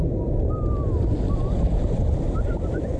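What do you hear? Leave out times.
Bicycle tyres rolling through shallow floodwater, a steady splashing and rushing mixed with wind on the microphone. A thin, wavering squeal runs over it.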